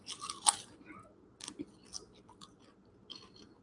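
A person biting off and chewing a piece of food close to the microphone: a few sharp crunches in the first second, then softer, scattered chewing crunches.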